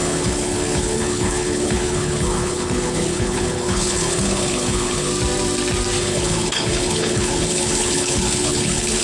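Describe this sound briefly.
Minced garlic and onion frying in oil in a granite-coated wok, a steady sizzle with a wooden spatula scraping and stirring.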